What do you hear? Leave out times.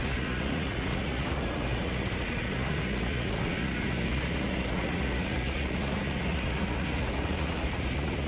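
1989 Ski-Doo Enticer 340 snowmobile's two-stroke engine running under way along the trail, its pitch shifting with the throttle.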